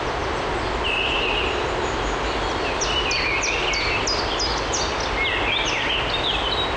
Morning forest near river and train 1
Sound of spring morning in forest. Birds are singing. A river flows nearby and a train runs in distance.
birds, river, train